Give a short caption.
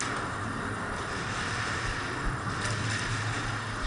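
Airsoft gunfire.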